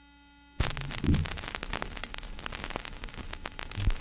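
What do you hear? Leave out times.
Turntable stylus set down on a 7-inch 45 rpm vinyl single. A steady mains hum.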